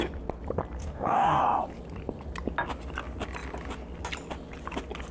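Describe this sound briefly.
Eating sounds.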